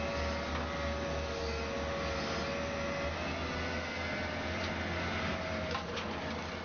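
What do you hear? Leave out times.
Bobcat Toolcat 5600's diesel engine running steadily while driving its hydraulic brush-cutter attachment.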